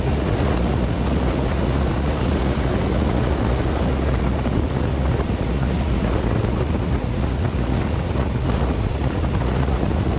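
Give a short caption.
Steady heavy wind noise on the microphone of a Suzuki M50 cruiser motorcycle at highway speed, with the bike's engine and road noise mixed in underneath.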